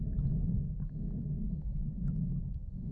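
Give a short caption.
Muffled low rumble of sea water moving around a camera held underwater.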